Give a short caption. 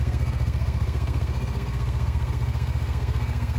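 Honda CBR250RR's parallel-twin engine idling steadily.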